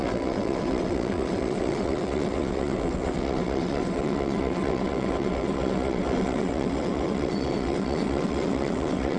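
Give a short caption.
Diesel locomotive engine running close by, a loud, steady, rapidly pulsing drone, as the locomotive moves slowly up to a car to couple.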